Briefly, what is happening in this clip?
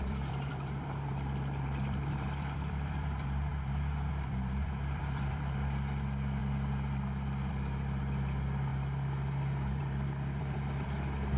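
Diesel engine of heavy earthmoving machinery running steadily.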